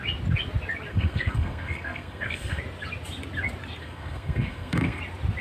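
Birds chirping in a quick run of short chirps, several a second, with a few soft low thumps of handling, the strongest about four and a half seconds in.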